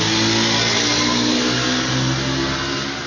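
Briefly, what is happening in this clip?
Road traffic: vehicle engines running and passing.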